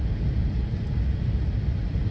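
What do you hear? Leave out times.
Steady low rumble of an Airbus A380's cabin during the climb after takeoff, heard inside the cabin beside the wing.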